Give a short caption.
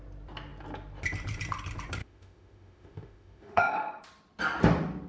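Kitchen utensil clatter. A few light clicks of a scoop against a stainless-steel pot come first.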